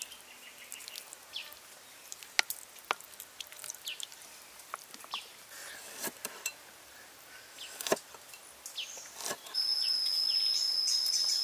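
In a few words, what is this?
insect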